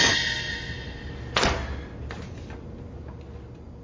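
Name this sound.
alarm clock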